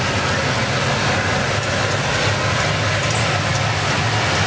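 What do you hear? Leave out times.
Steady low roar of a glassblowing studio's furnaces and extraction fans.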